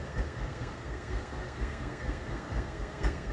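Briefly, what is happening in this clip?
Small boat engine idling with a steady low chugging, with a few sharp knocks over it.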